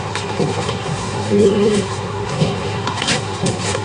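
A sheet of paper rustling and being creased as it is folded into a paper airplane, with a few sharp crackles near the end.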